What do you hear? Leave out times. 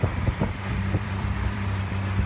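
Motorboat engine running steadily at speed, a low hum under wind buffeting the microphone and water rushing and splashing past the hull.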